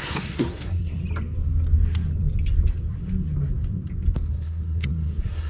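Fishing gear being handled on a bass boat deck: scattered clicks and knocks over a low steady hum that sets in about a second in.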